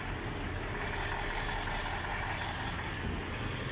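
Steady low rumble of road traffic, with a car engine running close by.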